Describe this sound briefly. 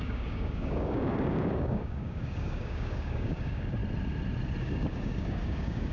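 A vehicle on the move.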